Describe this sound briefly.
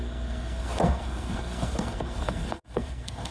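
Irregular light clicks and knocks of plastic refrigerator door bins and parts being handled.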